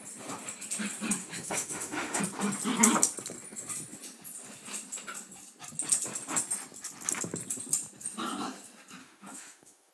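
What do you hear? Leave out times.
Two small dogs playing: repeated short bursts of play growling and other dog noises with scuffling and clicks.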